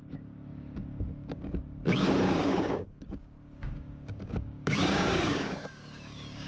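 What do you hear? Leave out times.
Cordless drill spinning a two-inch hole saw through the wooden roof decking, cutting vent holes between the rafters.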